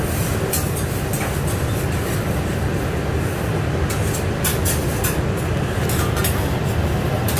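Teppanyaki cooking at a steel hotplate: a steady low rumble and hiss, with metal spatulas scraping and tapping on the griddle a few times, most of them near the end.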